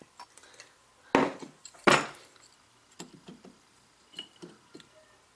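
Metal tools being handled at a lathe while a threading die is fitted onto the work. Two loud clunks come about a second and a half and one and a half seconds in, followed by a run of light clicks and taps.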